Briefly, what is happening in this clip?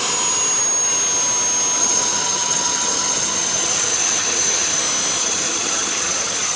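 Bosch GCO 2000 abrasive cut-off saw spinning up to a high whine and grinding through red steel square tubing, its pitch dipping and wavering as the wheel bites into the metal.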